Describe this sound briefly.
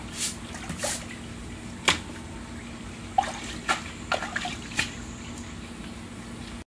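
Shallow water trickling in a narrow concrete gutter.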